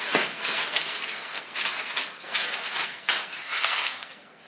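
Plastic clothing packaging rustling and crinkling in a string of short, uneven bursts as it is rummaged through and picked up.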